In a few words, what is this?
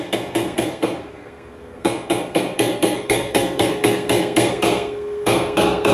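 knocking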